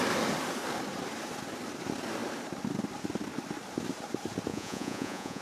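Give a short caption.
Wind buffeting the microphone and skis scraping and crackling over packed snow while the camera moves down a ski slope, a steady loud noise that starts abruptly a moment in.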